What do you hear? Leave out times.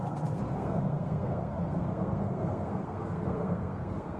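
Jet engines of a Boeing 737 airliner on its landing rollout.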